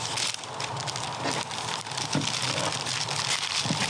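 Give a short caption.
Brown packing paper crinkling and rustling as it is torn and unwrapped by hand, in an irregular run of crackles.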